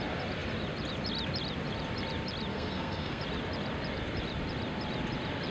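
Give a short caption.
Outdoor ambience: a steady low rushing noise with many quick, high chirps scattered throughout.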